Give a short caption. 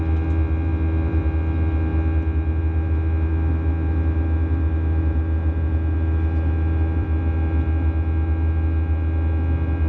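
Boeing 737-800 cabin noise in the climb, heard beside the wing-mounted CFM56-7B engine: a loud, steady low drone with several steady tones above it, unchanging throughout.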